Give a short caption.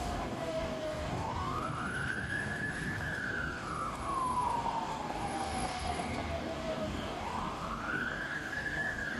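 Police siren on a slow wail: each cycle rises quickly to a high pitch.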